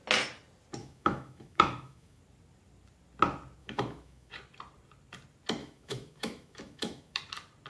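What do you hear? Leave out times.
Irregular clicks and light metallic taps of a steel hex key turning and seating in the socket-head bolts of an aluminium spindle mount.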